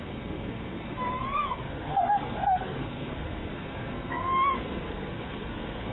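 Tawny owls calling to each other: a rising-then-falling call about half a second in, a quick run of three short lower notes, then another rising call around four seconds in.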